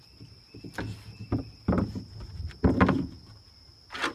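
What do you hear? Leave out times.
German Shepherd puppy's paws scuffing and knocking on wooden deck boards as it bats and noses at a turtle's shell, in irregular knocks and scrapes with short quiet gaps.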